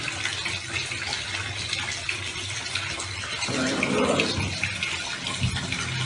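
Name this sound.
bath tap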